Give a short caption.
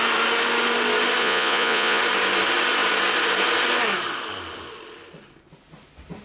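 NutriBullet blender motor blending fruit and water.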